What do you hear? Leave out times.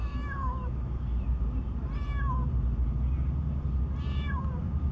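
An animal calling over and over.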